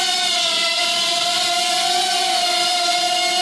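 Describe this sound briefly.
Hubsan X4 micro quadcopter's four small motors and propellers whining steadily as it hovers.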